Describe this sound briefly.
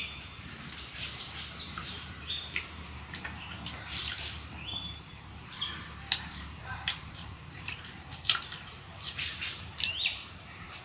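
Small birds chirping: many short, high, quick calls scattered throughout, over a faint steady high-pitched tone.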